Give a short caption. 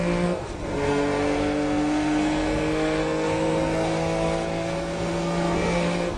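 Austin-Healey 3000's 2.9-litre straight-six racing engine at full throttle from the cockpit, rising in pitch through the gears with a short drop at each upshift, several of them.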